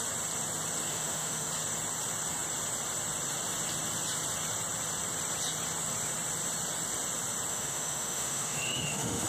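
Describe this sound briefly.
Steady high-pitched insect chorus.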